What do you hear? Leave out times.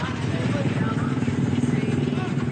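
Street traffic, with a small motorcycle engine running steadily close by and faint voices behind it.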